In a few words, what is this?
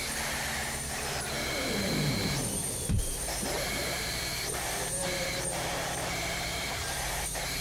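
noise drone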